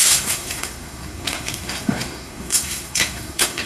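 A paper sticker packet torn open, followed by a few short, sharp crackles as the stickers inside are pulled out and handled.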